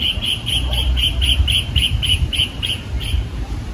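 A small animal's high chirp, repeated rapidly and evenly about four times a second, which stops about three seconds in. Under it is a low wind rumble on the microphone.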